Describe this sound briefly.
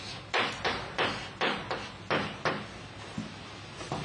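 Chalk writing on a chalkboard.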